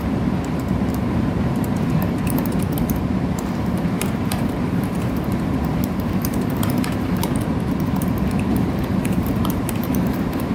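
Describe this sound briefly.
Whiteboard eraser wiping across the board in short strokes: faint rubbing and scattered small clicks over a steady low room hum.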